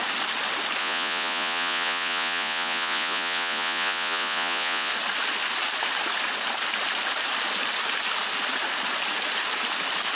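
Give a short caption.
Water of a Henri Studio three-tier Renaissance fountain spilling from its tiers and splashing into the Grando basin below: a steady, even splashing hiss.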